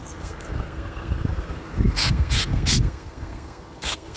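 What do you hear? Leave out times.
WD-40 aerosol can sprayed in short squirts, about fourteen in three quick runs, with low rumbling handling noise under the first two runs.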